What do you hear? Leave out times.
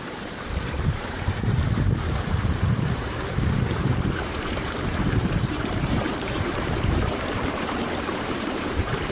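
A small stream of water running and splashing over rocks and grass, a steady rushing sound.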